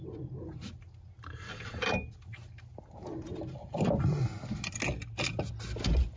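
Scattered clicks, knocks and light rattles of things being handled, one sharp knock about two seconds in and a dense run of them in the second half, ending with a low thump.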